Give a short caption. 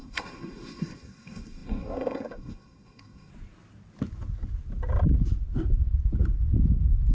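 Handling noise on a plastic fishing kayak while a lure is fished.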